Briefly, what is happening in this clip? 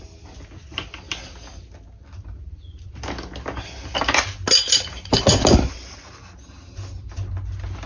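Steel spanners clinking and clicking against flare nuts on copper air-conditioner pipes as the nuts are tightened. The sharp metallic clicks come irregularly.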